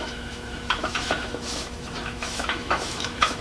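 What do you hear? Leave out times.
Cloth rag buffing a waxed wooden saw handle.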